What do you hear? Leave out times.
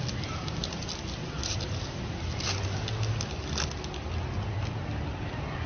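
Foil wrapper of a Chronicles football trading-card pack crinkling and being torn open by hand.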